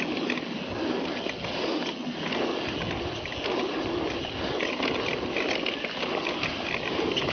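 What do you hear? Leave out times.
Guerrilla Gravity MegaTrail mountain bike riding fast down a dirt trail: a steady rush of knobby tyres rolling on dirt, broken by frequent clicks, knocks and rattles from the bike over the rough ground.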